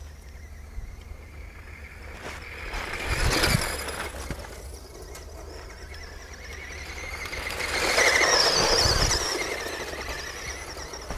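Tamiya Sand Rover RC buggy's electric motor and drivetrain whining as it drives past twice on a dirt road, the first pass about three and a half seconds in and a louder, longer one about eight seconds in.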